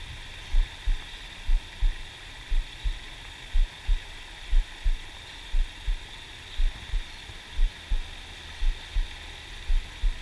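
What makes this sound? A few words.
thumps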